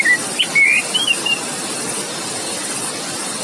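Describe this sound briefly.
Steady rush of running water.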